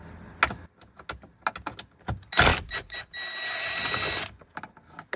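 Socket on a long extension turning out a 7mm bolt under the dashboard trim: a run of irregular metallic clicks and ticks, then about a second of continuous rasping, then a few more clicks near the end.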